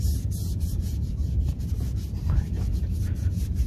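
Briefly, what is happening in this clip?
Sponge applicator pad scrubbing scratch remover back and forth on a metal running board, a steady run of quick rubbing strokes.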